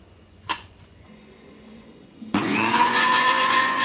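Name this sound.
blender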